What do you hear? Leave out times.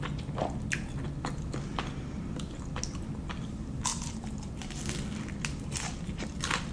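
Close-miked chewing of spicy Korean rice cakes (tteokbokki), with many small sharp mouth clicks and smacks over a steady low hum.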